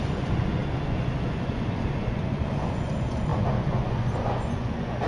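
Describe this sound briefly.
Inside a Toei Mita Line subway car running through the tunnel.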